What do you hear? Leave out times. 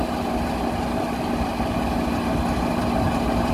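Heritage diesel locomotive engine running steadily, growing gradually louder, with a few short hissy bursts along the way.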